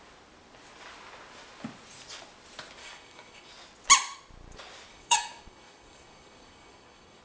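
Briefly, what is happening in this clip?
A puppy chewing a stuffed toy rabbit, squeezing out a handful of short, high squeaks from the toy.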